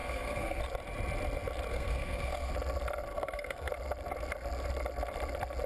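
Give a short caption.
Steady mechanical drone with wind rumbling on the microphone and rattling over the bumps, from a ride down a dirt road.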